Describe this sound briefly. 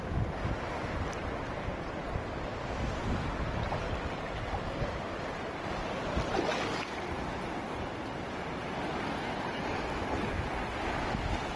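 Sea surf washing onto a sandy beach, a steady rushing noise, with wind buffeting the microphone in low rumbling gusts.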